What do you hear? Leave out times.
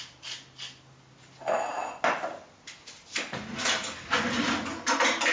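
Hand-twisted pepper mill grinding peppercorns over a salad: a quick run of small, even clicks.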